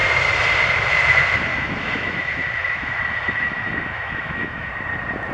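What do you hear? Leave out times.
Boeing 737 jet airliner landing and rolling out on the runway.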